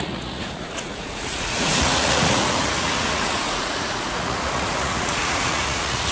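Small waves breaking and washing up on a sandy beach, a steady rush that swells louder about one and a half seconds in, with wind on the microphone.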